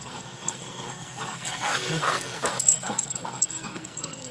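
A dog panting hard in quick breaths, worn out from chasing.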